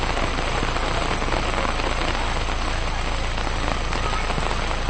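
Steady rain falling: a dense, even hiss that does not let up.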